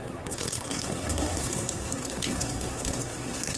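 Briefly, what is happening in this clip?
Blood pouring out of an opened wooden box and running down onto a tablecloth.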